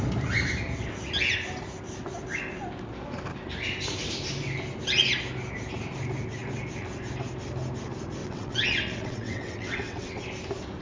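A garlic clove being rubbed on a wet stone block, making soft rasping scrapes in short, irregular strokes as it is grated into the water.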